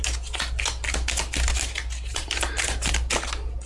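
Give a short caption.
Tarot cards being shuffled by hand.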